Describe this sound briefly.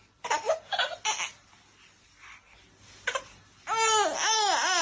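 A baby squealing and laughing in short bursts.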